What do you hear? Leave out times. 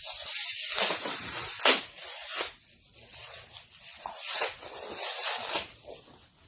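Crinkling and tearing of a plastic wrapper.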